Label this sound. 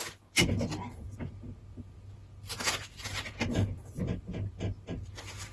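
plastic bag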